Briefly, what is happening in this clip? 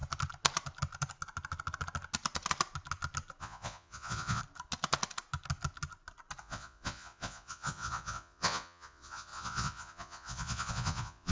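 Computer keyboard typing.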